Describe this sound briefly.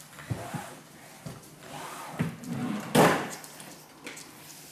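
Wooden TV-stand drawer pulled open and banged shut.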